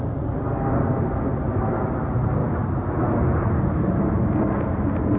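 Jet airliner approaching overhead at night, its engines a steady low rumble that grows slightly louder toward the end.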